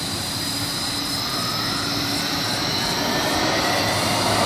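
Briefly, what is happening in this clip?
Gold Coast light-rail tram (Bombardier Flexity 2) pulling away from a stop: a steady low hum.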